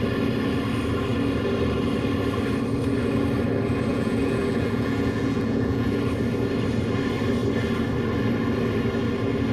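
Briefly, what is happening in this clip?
Small keychain butane torch burning steadily: a constant rushing flame noise with a few steady tones running through it, unchanging throughout.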